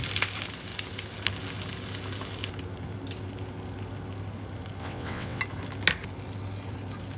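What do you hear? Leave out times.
Battered jeon frying in oil in a pan, sizzling steadily, with scattered light clicks and taps of utensils.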